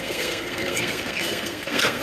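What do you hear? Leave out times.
Zetor 6245 tractor's four-cylinder diesel engine running under load while its Sipma Z279/1 round baler works, a steady mechanical clatter with fast, even ticking.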